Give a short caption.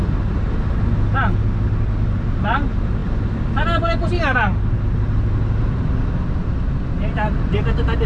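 Scania Topline lorry's HPI diesel engine running steadily under way, heard inside the cab with road noise.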